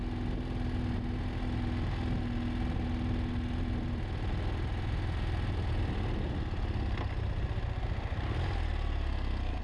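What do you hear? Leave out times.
BMW R45's air-cooled flat-twin boxer engine running as the bike rides along.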